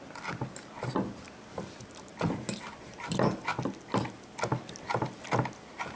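Kitchen knife chopping cilantro on a wooden cutting board with a rocking cut: the blade knocks on the board at an uneven pace, about two knocks a second.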